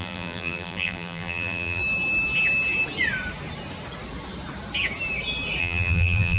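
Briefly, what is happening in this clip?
A small yellow songbird whistling.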